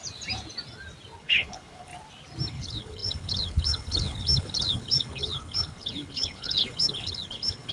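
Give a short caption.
Tailorbird nestlings begging: long runs of rapid, high, thin chirps with short pauses, busiest while the young gape at a parent at the nest.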